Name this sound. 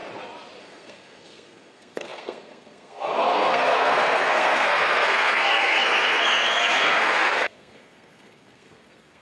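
tennis rally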